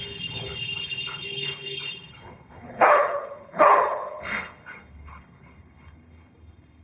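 Rottweiler barking twice, loud and sharp, about two and a half and three and a half seconds in, with a softer bark just after. Before the barks a thin high whine runs for about two seconds.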